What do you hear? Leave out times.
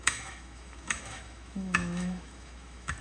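Kitchen knife cutting raw shrimp on a ceramic plate.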